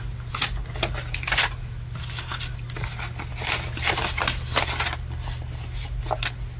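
Paper dollar bills being counted and flicked through by hand: several brief, crisp rustles and snaps of the notes, spaced irregularly, over a faint steady low hum.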